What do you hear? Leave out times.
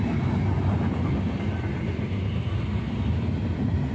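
Diesel freight locomotives rumbling steadily past at close range.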